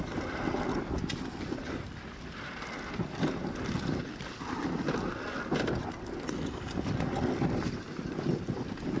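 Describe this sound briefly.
Dirt bike engine running at low trail speed, the throttle rising and falling, with frequent knocks and rattles from the bike bouncing over rough ground.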